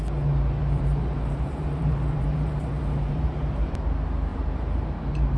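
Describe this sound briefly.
Steady low rumble of road traffic, with a low engine hum that swells and fades several times.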